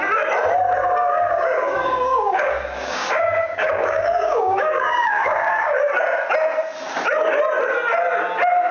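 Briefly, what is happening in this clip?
Several husky and malamute puppies howling together in their crates, many overlapping howls rising and falling in pitch.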